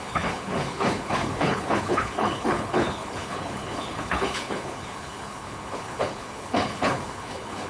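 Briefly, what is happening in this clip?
E235 series electric train rolling through pointwork toward the station, its wheels clicking over rail joints and turnouts.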